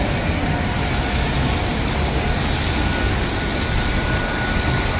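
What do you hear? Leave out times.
Steady noise of a moving vehicle, heaviest in the low end, with a faint steady whine over it.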